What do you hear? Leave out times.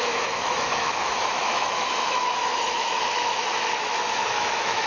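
Tokaido Shinkansen bullet trains passing at speed on an elevated track.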